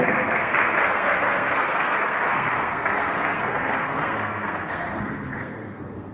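An audience applauding, the clapping gradually dying down.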